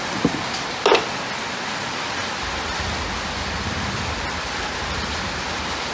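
Steady background hiss with small handling noises from hand work on the opened angle grinder: a soft tap about half a second in, then a sharp click about a second in. A faint low rumble comes in about halfway through.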